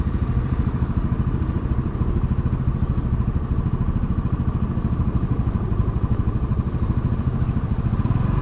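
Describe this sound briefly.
Honda Navi scooter's small single-cylinder engine running under way.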